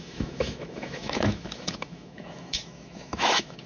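Hands handling trading cards and a cardboard hobby box on a tabletop: scattered light knocks and scrapes, a louder knock about one and a half seconds in, and a short rustle near the end.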